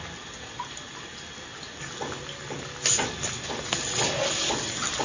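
Pan of chayote broth simmering, with faint bubbling at first. About three seconds in comes a sudden sharp sound, followed by a couple of seconds of louder bubbling and popping.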